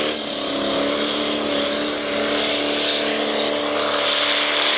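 Off-road rig's engine running hard at steady revs as it drives through deep snow, stopping abruptly near the end.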